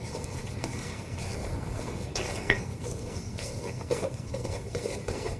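Cookie dough being mixed by hand in a stainless steel bowl: faint stirring and scraping, with a few light knocks against the metal.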